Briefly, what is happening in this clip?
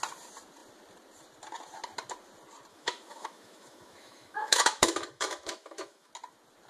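Small plastic clicks, snaps and rattles as a Ricoh SG 3110DNW ink cartridge's casing is worked apart by hand.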